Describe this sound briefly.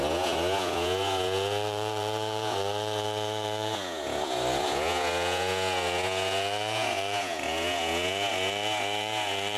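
Large two-stroke chainsaw cutting into a thick tree trunk, its engine held at high revs and wavering in pitch as it bogs and recovers under the load of the cut.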